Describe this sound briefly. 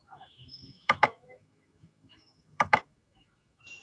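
Computer mouse clicking.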